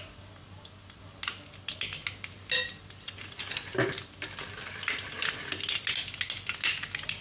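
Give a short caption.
Mustard seeds popping and spluttering in hot oil in an aluminium kadai.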